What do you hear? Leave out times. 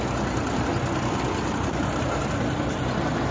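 Sonalika DI 35 tractor's three-cylinder diesel engine running steadily while driving along the road, heard from on board.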